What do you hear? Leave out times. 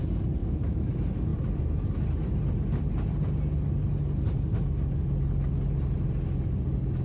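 Cabin noise of an Airbus A320-200 landing.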